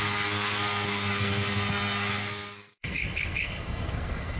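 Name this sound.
bird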